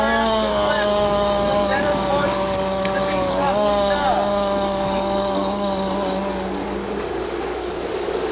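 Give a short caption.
A soundtrack of long held, slightly wavering tones over a low steady drone.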